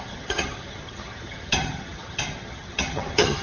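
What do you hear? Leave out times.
Perforated steel skimmer clinking and scraping against a frying pan, about ten irregular taps, over the faint sizzle of a ghari frying in ghee.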